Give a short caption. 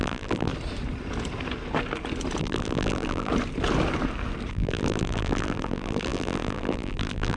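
Mountain bike rolling down a dirt singletrack: tyres on dirt and roots with a dense rattle of clicks and knocks from the bike, and wind on the microphone.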